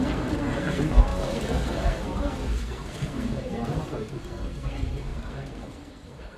masumoto - inside castle
inside one of the last traditional wooden japanese castles. footsteps and voices in the crowded narrow walk ways.
international city scapes - social ambiences and topographic field recordings